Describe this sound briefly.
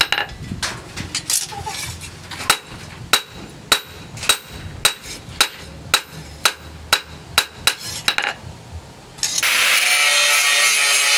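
Blacksmith's hand hammer forging hot steel on an anvil.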